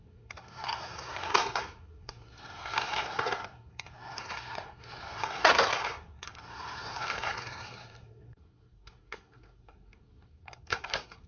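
Plastic wheels of a toy tanker truck rolling over a tiled floor, rising and falling in four swells, followed by a few sharp plastic clicks as the toy is handled.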